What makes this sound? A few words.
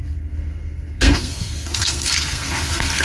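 toilet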